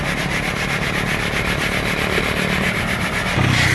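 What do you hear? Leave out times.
Roasted chickpeas and hot roasting salt being sieved and shaken over a large metal pan to separate them: a steady grainy rustling.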